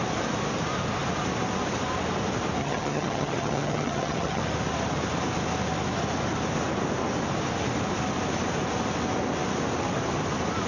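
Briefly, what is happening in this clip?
Steady road and wind noise of a moving vehicle, with a faint steady whine running through it.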